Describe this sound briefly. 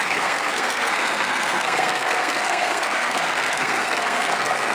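A large concert audience giving a standing ovation, dense steady applause with no let-up.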